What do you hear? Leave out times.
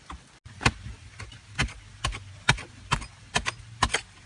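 Hand digging in hard, dry earth.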